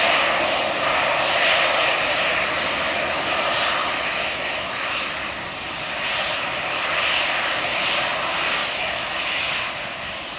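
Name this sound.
jet engine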